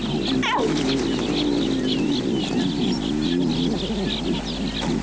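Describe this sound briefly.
Wild animal calls.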